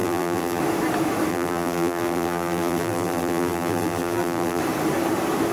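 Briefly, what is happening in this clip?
A Boeing 747-400's GE turbofan engines running at taxi power, heard inside the cabin as a steady hum with one held low tone, even in level throughout as the jet turns onto the runway.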